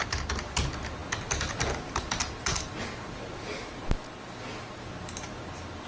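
Computer keyboard being typed on, a quick run of keystrokes over the first three seconds while a password is entered at a login prompt. About four seconds in there is one much louder sharp click, followed by a short fading hum.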